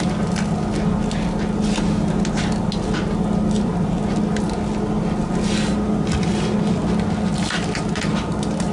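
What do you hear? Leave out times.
Plastic Ziploc bag crinkling in the hands as deviled-egg filling is squeezed out of its cut corner.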